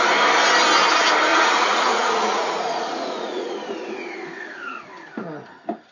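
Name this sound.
electric planer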